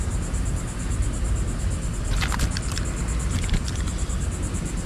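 Steady insect chorus, a fast even trill high up, over a low outdoor rumble. A few soft clicks come past the middle of the clip, then one sharp knock.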